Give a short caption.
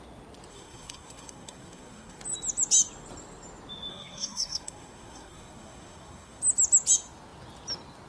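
Small birds calling.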